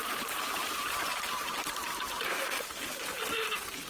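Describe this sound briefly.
Wheelchair trike rolling over a gravel path, its drive giving a steady high whine while small stones tick under the tyres.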